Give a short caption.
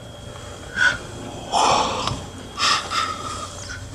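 Soft, breathy sounds and hushed whispering close to the microphone, a few short bursts spread through.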